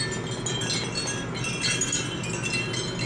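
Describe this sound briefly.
Wind chimes tinkling: a loose, irregular shower of small high clinks and short ringing tones as the hanging pieces knock together.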